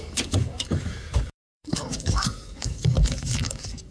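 Scattered clicks, knocks and light metallic jingling as a dog climbs the perforated metal steps into a semi truck's cab. The sound cuts out for a moment about one and a half seconds in.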